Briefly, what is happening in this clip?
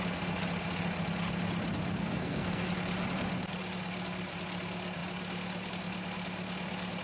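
1956 Ford tractor engine running steadily, changing speed a couple of times.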